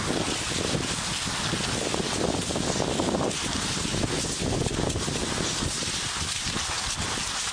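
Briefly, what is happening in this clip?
Dense, crackling rush of noise from cross-country skiing with the camera in hand: skis sliding and crunching over snow, with wind and handling noise on the microphone.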